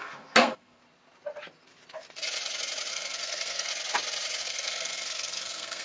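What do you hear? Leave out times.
Sandpaper rubbing steadily along a knife blade, hand-sanding the dark oxide off the steel after its heat treatment.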